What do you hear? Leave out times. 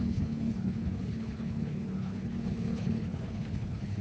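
Steady low rumble of an engine running.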